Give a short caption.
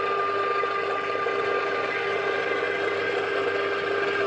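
Kapok oil mill machinery running steadily, a constant whine over a dense mechanical rush, while the seed oil is pressed and filtered.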